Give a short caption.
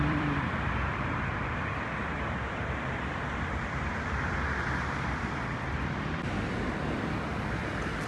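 City street traffic.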